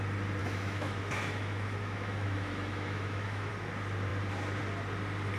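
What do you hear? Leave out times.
Garment-factory workroom noise.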